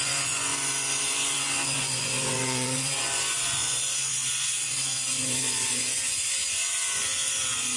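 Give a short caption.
Angle grinder cutting through metal.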